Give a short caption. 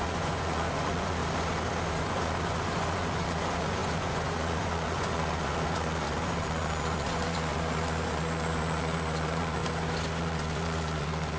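Truck's diesel engine heard from inside the cab, droning steadily at a constant speed while driving, with a faint high whine drifting slowly in pitch above it.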